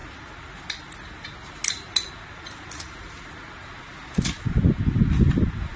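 Light metallic clicks from a chrome faucet fitting being handled, a few times in the first half. About four and a half seconds in come a couple of seconds of low rumbling knocks and rubbing, the loudest sound: the fitting and its wrapping being handled close to the microphone.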